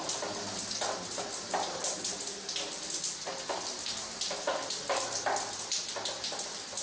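Water running from a bare pipe and splashing irregularly onto the floor below.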